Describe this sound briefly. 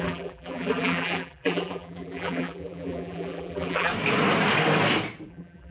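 Electric motors of a remote-controlled EGO cordless snow blower whirring in several runs with short stops between them.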